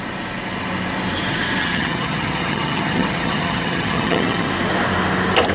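Steady whir and hum of a Frigidaire top-mount refrigerator running, growing slightly louder, with a short knock near the end. The fridge runs non-stop because of a slow Freon leak.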